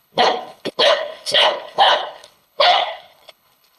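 Puppy barking: five short, sharp barks about half a second apart, over roughly three seconds.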